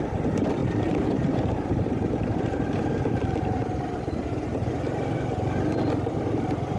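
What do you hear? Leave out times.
A motor vehicle's engine running steadily while moving along a dirt track, with a constant rumble and a few faint clicks.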